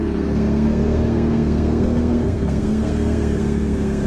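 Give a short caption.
Can-Am Outlander XMR ATV's V-twin engine running as it is ridden, its pitch rising and falling with the throttle.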